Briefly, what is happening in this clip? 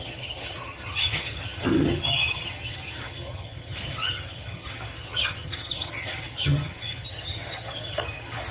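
Steady high-pitched drone of insects.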